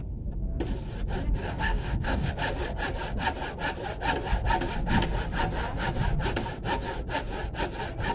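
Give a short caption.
Hand saw cutting into a palm trunk with rapid, even back-and-forth strokes.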